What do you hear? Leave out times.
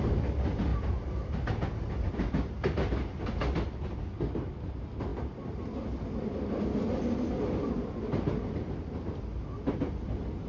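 Inside a moving passenger train car: the steady low running rumble of the train.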